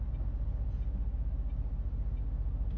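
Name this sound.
truck engine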